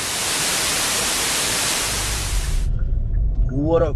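TV-static white-noise transition effect: a steady loud hiss that cuts off abruptly about three seconds in. A low car-cabin rumble comes up under it and is left after it.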